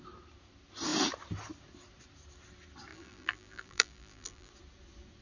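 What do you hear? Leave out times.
Handling noise from a scoped stainless .44 revolver being picked up and readied.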